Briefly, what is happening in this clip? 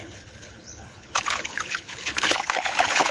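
Dry red dirt crumbled by hand into a bucket of water: gritty crumbling and splashing as chunks and grains drop in, with hands sloshing through the muddy water.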